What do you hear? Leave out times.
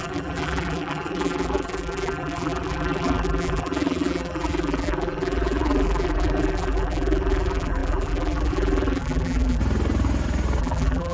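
V-22 Osprey tiltrotor hovering low and setting down in helicopter mode, its two rotors making a steady, deep rotor din.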